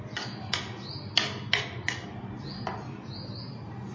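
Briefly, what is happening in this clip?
Kitchen knife chopping a red onion on a round wooden chopping board: irregular cutting strokes of the blade through the onion onto the wood, some single and some in quick runs of several.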